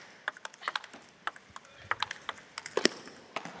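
Table tennis rally: the plastic ball clicking sharply off the rubber-faced bats and the table top in quick, irregular succession, the strokes stopping about three and a half seconds in when the point ends.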